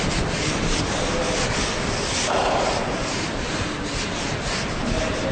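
A felt duster rubbing across a chalk blackboard as chalk writing is wiped off, in repeated scratchy strokes. There is one brief louder stroke a little over two seconds in.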